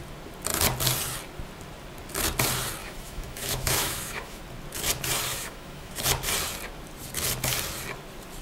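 Kitchen knife slicing a raw onion on a wooden cutting board: a slow series of faint, crisp cuts, some in quick pairs, about a second or so apart, each with a soft knock of the blade reaching the wood.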